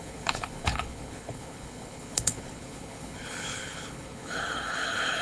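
A few scattered computer keyboard clicks, then a faint hissing sound for the last second and a half or so.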